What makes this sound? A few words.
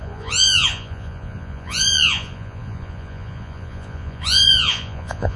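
kitten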